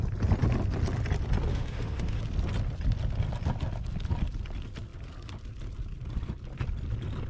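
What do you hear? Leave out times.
A loaded pull wagon rolling over a dirt trail: a steady rumble from the wheels with irregular rattles and knocks, mixed with footsteps.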